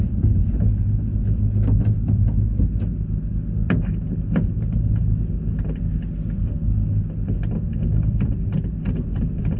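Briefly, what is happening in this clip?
Steady low vehicle rumble with scattered sharp clicks and knocks from hand and screwdriver work on a VW T4 van's door mirror mount.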